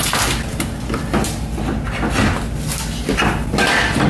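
Irregular knocks and scraping as a replacement radiator is worked up into place in the front of a VW Golf MK4, the radiator rubbing and bumping against the car's frame and brackets.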